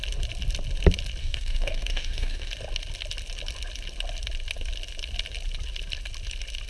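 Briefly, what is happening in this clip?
Underwater sound picked up by a camera below the surface.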